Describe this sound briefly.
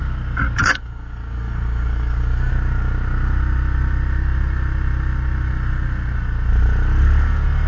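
ATV engine running steadily along a rough trail.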